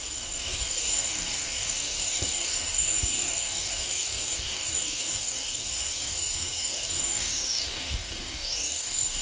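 High-speed air-turbine dental drill whining at a steady high pitch while cutting out a deep cavity in a tooth, over a steady hiss. About seven seconds in it spins down and stops, then spins back up a second later.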